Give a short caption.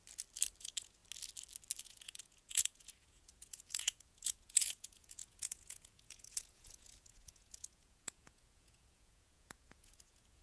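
Close-miked handling of a Bulova chronograph watch on a stainless steel link bracelet.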